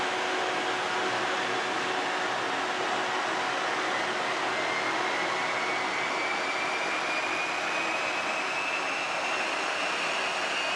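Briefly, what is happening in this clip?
Orenda turbojet engine starting up.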